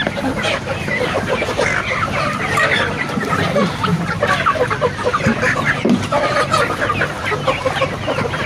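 A large flock of Kadaknath chickens clucking and chirping continuously, many birds at once, with one louder knock about two-thirds of the way through.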